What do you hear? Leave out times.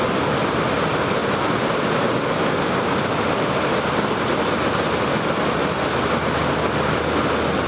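Steady roar of whitewater from a standing river wave, the river pouring over a whitewater-park feature at about 2100 cfs.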